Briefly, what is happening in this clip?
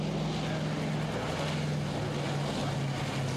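Four radial piston engines of a Lockheed Constellation running in a steady drone as the airliner comes in low with its gear down.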